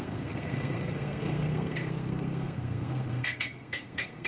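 Metal spatula striking a large flat steel griddle (tawa): one ringing clink about halfway through, then, near the end, a fast even run of sharp ringing clinks, about five a second. Under it, a steady low rumble of voices and background noise.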